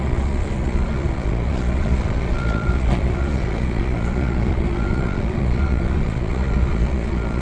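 A vehicle's reversing alarm beeping at a steady pace, about one and a half beeps a second, starting about half a second in, over a steady rumble of street traffic.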